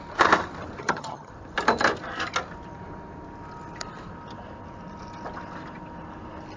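Knocks and rattles of gear and handling in a small aluminium fishing boat, in two bunches in the first couple of seconds, then steady wind and water noise with a faint thin whine.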